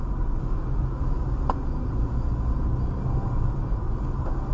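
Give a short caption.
Steady low rumble of a car's engine and tyres at low city speed, heard from inside the cabin.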